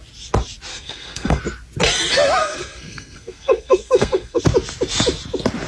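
Small dogs play-fighting: a few sharp snaps of the jaws, then a brief wavering whine and a run of short, quick high-pitched vocal pulses, about four or five a second.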